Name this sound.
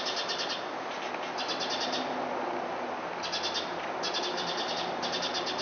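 animal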